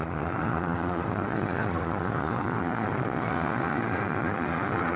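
Steady rushing noise of riding a Super73 S2 electric bike at speed, with road traffic running alongside.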